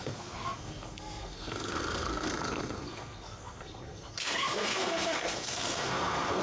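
A man snoring, then about four and a half seconds in, a sudden loud splash of water thrown over him that lasts a couple of seconds.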